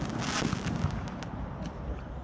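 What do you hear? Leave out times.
Fireworks display.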